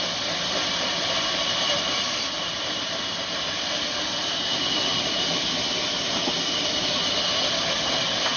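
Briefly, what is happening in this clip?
Sawmill band saw running and slicing a rain tree log lengthwise into slabs.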